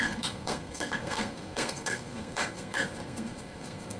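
Crisp puffed-rice snack being snapped and crumbled into small pieces by hand: a string of sharp, irregular cracks that stop about three seconds in.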